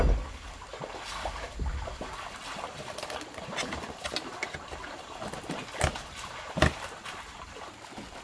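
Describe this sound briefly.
Water trickling and splashing.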